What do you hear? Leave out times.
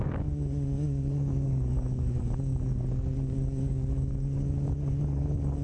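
Quadcopter's electric motors and propellers running close to the microphone: a steady buzzing hum whose pitch wavers slightly with throttle.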